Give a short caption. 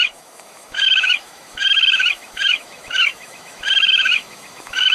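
Animal calls.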